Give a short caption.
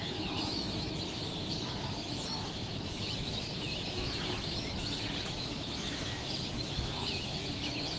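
Outdoor ambience of many birds calling and chirping over a steady background hiss and low rumble.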